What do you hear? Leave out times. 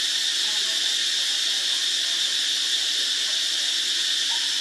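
Asian barred owlet calling.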